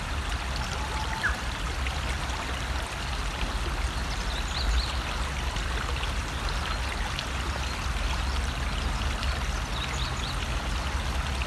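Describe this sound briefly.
Shallow river water running steadily over stones and gravel, a faint, even rushing.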